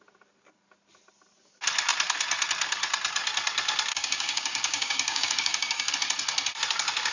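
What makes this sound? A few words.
film projector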